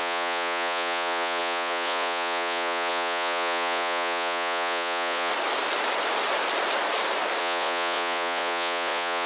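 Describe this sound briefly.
Steady rain falling, an even hiss of many drops on a surface that holds level throughout, with no thunder.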